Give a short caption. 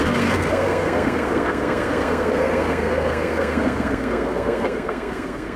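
Trail motorcycle engine running while riding a dirt track.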